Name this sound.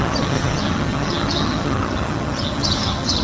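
bird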